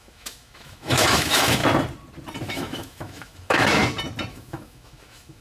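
Steel leaf spring leaves being handled and set down on a workbench: a scraping, clattering burst about a second long, then a shorter, louder knock about four seconds in.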